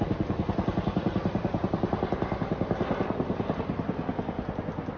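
Helicopter flying over, its rotor beating steadily at about ten thumps a second and easing off slightly about halfway through.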